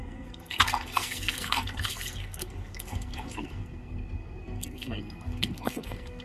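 Hands sloshing in shallow muddy water and scooping up wet mud, with irregular splashing and dripping. The splashing is strongest about half a second in.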